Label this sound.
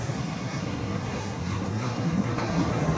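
bus engine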